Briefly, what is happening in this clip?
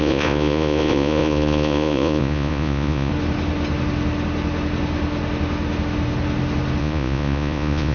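Off-road truck engine running steadily at low revs, with a few sharp knocks over the drone.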